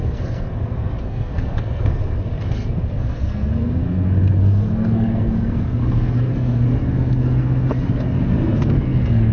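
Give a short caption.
Car engine and road rumble heard from inside the cabin while driving, steady and low.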